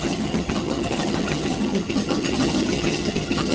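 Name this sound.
train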